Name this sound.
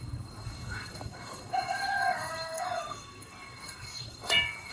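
rooster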